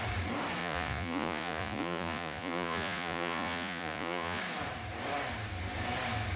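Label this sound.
motorcycle engine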